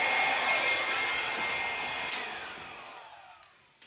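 Small handheld hair dryer blowing air with a steady whine. It is switched off with a click a little over two seconds in, and its whine falls in pitch as the motor spins down and fades out.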